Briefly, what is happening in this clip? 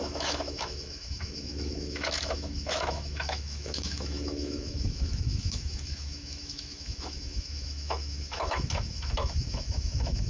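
Scattered clicks, taps and rubbing of a hand tool and metal parts being worked at a car's front end while a condenser is being removed, over a steady high-pitched buzz of insects.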